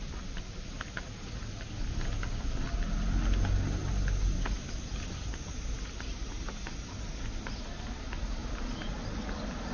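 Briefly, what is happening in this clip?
Outdoor insects keep up a steady high-pitched drone.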